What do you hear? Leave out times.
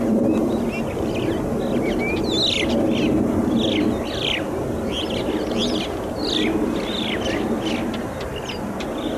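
A flock of crested mynas calling, with many short, high calls overlapping throughout over a low steady rumble.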